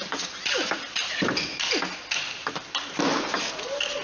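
Table tennis rally: the ball clicks sharply off the rackets and the table in quick, uneven alternation, a few times a second. The hardest hit comes about three seconds in.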